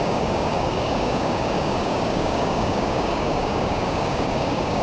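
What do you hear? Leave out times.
Iguazú Falls' large cascades pouring down: a steady, dense rush of falling water.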